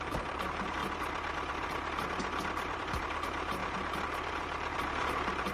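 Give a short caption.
Tractor engine running steadily at idle, a rhythmic knocking chug under a steady high whine.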